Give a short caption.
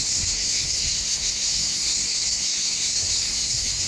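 A steady, dense, high-pitched insect chorus with a fine rapid pulse, unbroken throughout.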